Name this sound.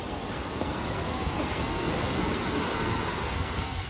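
ocean waves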